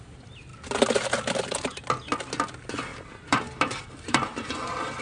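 Diced raw beef sliding off a steel tray into a large metal pot: a dense wet patter of chunks landing about a second in, then a few separate slaps and knocks as the last pieces are swept off the tray by hand.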